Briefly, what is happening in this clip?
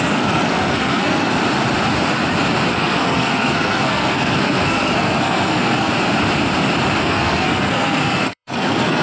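Unchalli Falls in full monsoon flood: a steady, loud rush of heavy falling water.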